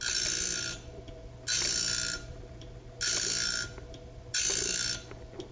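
Electric grinder of a homemade bandsaw blade sharpener running steadily, its wheel grinding the teeth of a steel bandsaw blade in four short passes about a second and a half apart as the hand lever is worked, with light clicks of the lever linkage between passes.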